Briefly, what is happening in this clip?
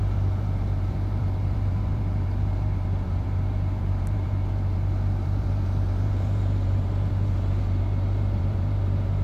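Window air conditioner running: a steady low hum under an even rush of fan air, with a faint high tone held throughout.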